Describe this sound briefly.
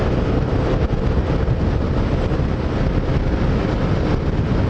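Steady rush of wind and road noise from riding a motorcycle through traffic, picked up by an action camera's external microphone.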